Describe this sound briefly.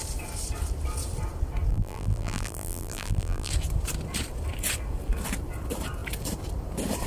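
Footsteps crunching on snow and dry cut reed stalks rustling and rattling as armfuls of reeds are carried and laid against a shelter frame, over a steady low rumble of wind on the microphone.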